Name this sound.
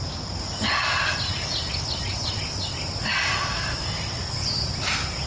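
exercise movement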